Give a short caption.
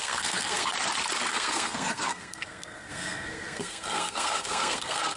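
A wooden screed board scraped back and forth across wet concrete and the rim of a steel drum, a rapid, even rasping rhythm as the concrete top is levelled.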